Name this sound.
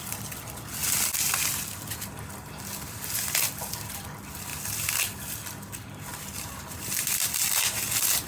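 dried seaweed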